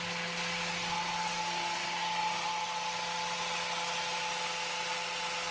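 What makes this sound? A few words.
grinder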